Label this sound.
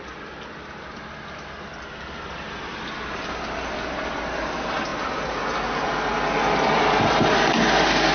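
switch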